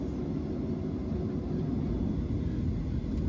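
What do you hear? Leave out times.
Boeing 737-700's CFM56 engines and wheels heard from inside the cabin during the takeoff roll.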